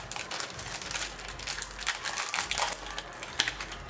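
Plastic-foil wrapper of a hockey trading card pack crinkling and crackling as it is handled and opened, in a run of irregular crackles with the sharpest one near the end.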